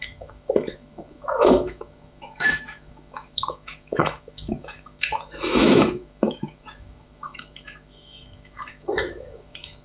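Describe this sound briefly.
Close-up eating of butter chicken curry with rice: irregular wet chewing and lip-smacking clicks, with a few louder bursts.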